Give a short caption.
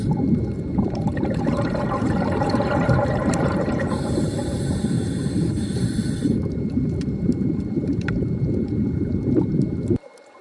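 Scuba diver breathing underwater through a regulator, picked up by the camera: a steady low bubbling rumble of exhaled air.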